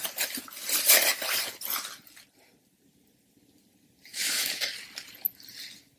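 Clear plastic wrapping crinkling and rustling as a cup is pulled out of it, in two stretches with a silent gap of about a second and a half between them.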